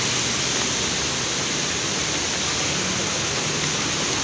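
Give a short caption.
Muddy river in flood rushing through rapids: a steady, loud noise of fast, churning water.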